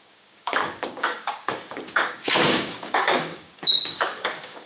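Table tennis rally: the ball clicks sharply off bats and table in quick succession, starting under a second in, with a short high squeak about four seconds in.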